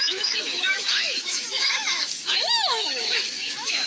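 Several children's voices chattering and calling out over one another, high-pitched and overlapping, with no clear words.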